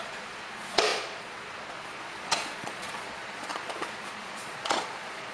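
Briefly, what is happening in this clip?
Cardboard phone packaging being handled: a few sharp taps and scrapes as box flaps and a small white inner box are opened and moved.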